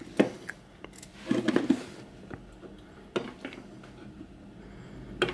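Scattered clicks and light knocks of test leads being handled: the clips are taken off a USB breakout board and the leads' banana plugs pulled from a bench multimeter's jacks.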